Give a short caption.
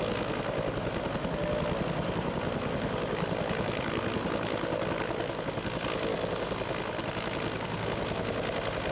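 Bell 205 (Huey) firefighting helicopter with a single turboshaft engine, hovering low over water while it draws up a load through its snorkel hose. The two-blade main rotor keeps up a loud, steady, fast beat.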